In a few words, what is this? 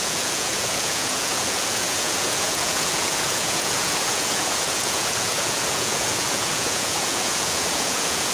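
waterfall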